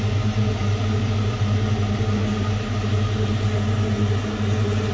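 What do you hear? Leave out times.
Electric oven's fan and element running with the door open, a steady low hum.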